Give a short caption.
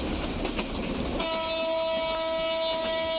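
Karotoa passenger train running, heard from inside a coach: a steady rumble of wheels on the rails.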